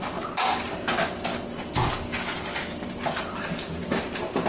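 Scattered light knocks and clatter of kitchen items being handled and set down on a countertop, the two sharpest about half a second in and about two seconds in, over a faint steady hum.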